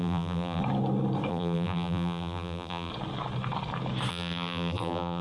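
Gas canister stove burning steadily under a pot of thick butter chicken sauce that is simmering, with many small pops from the bubbling sauce. A few brief scratchy sounds come in from about three and a half seconds in.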